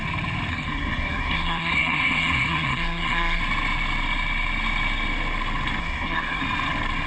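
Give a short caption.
Harley-Davidson police motorcycle's V-twin engine running beneath the onboard camera at low speed through a cone course, its pitch rising and falling again and again with the throttle.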